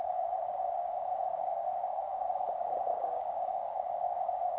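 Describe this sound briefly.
Steady, even hiss of creek water heard underwater through a waterproof camera housing, with a few faint soft knocks now and then.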